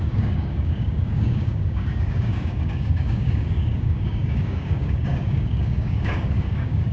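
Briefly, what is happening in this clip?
Freight cars of a mixed freight train rolling past close by: steel wheels running on rail in a steady low rumble.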